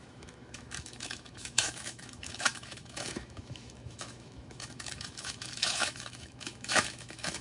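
Foil wrapper of a Bowman Chrome baseball card pack being torn open and crinkled by hand, in irregular crackling rustles, with sharper rips about one and a half seconds in and near the end.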